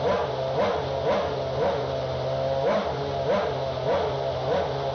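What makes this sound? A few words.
racing car engine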